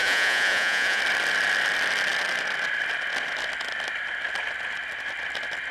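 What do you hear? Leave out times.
Modified race car's engine running hard with wind noise, heard from a camera mounted on the car's hood.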